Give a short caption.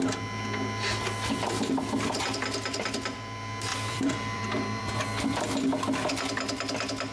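Automatic tube plugging machine running: a steady buzz from the vibratory bowl feeder under fast, irregular clattering and clacking as the rotary table indexes and the pneumatic cylinders press plugs into the tubes.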